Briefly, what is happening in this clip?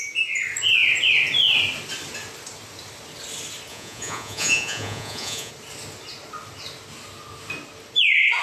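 A caged trinca-ferro (green-winged saltator) singing loud phrases, five in all, each a quick run of four or five downslurred whistled notes.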